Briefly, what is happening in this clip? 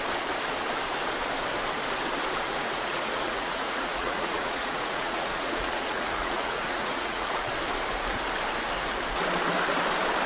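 A small rocky mountain creek running and splashing over mossy stones in little cascades, a steady rush of water.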